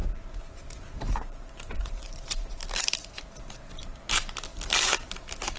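Foil trading-card pack being torn open and crinkled by hand, with scattered crackles and louder rips about halfway through and again near the end.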